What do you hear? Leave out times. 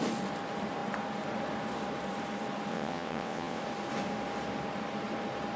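A machine running steadily: an even rush of air-like noise with a low hum and a constant high whine.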